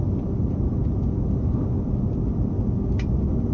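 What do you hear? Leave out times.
Steady low rumble of a Renfe Class 120 (CAF Alvia) train running, heard inside the passenger cabin, with a few faint ticks and rattles over it.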